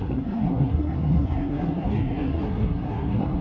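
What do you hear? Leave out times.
Steady, loud rumble of slow city traffic: car engines and exhausts running together, with no single event standing out.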